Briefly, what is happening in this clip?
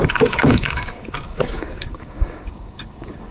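Rustling, clicks and knocks of a bass being handled out of a rubber landing net in a kayak.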